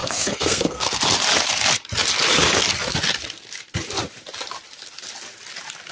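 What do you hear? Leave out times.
Packing material crinkling and rustling as a cardboard shipping box is unpacked.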